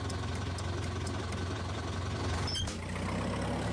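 Old truck's engine running steadily with a low hum, with light regular ticking in the first second and a half. About three quarters of the way through comes one short sharp clank as the towed horse box comes loose.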